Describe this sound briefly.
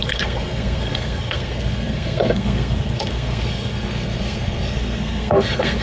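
Dark walnut wood stain pouring from its can into a plastic paint-sprayer cup, with a faint trickle and a few light ticks.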